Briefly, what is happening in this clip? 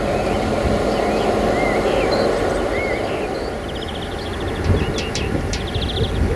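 Small birds chirping, with short rising and falling notes and a couple of rapid trills, over a steady background hum of outdoor noise.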